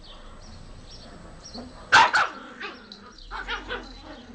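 Two Yorkshire terrier puppies playing tug-of-war with a rope toy: one barks sharply twice about two seconds in, the loudest sound, with quieter yaps a little later.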